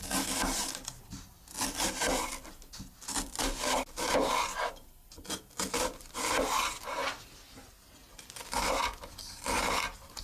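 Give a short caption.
A chef's knife slicing and chopping a raw onion on a wooden board.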